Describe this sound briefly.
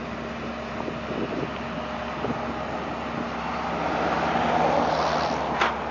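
Sumitomo hydraulic excavator's diesel engine running steadily while digging.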